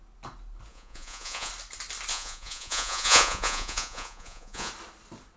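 Trading-card pack being torn open and its foil wrapper crinkled, building to a loudest tear near the middle, with cards handled and clicking against each other.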